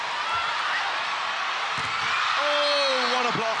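Indoor arena crowd noise during a volleyball rally, with a few sharp smacks of the ball being hit. Near the end a drawn-out vocal "oh" rises over the crowd as the attack is blocked.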